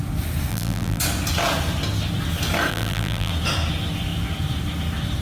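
Busy commercial kitchen: a steady low mechanical hum with a few short knocks and clatters of utensils and dishes.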